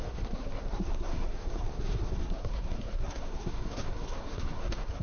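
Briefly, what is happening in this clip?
A Korean hanok chisel being sharpened on a whetstone.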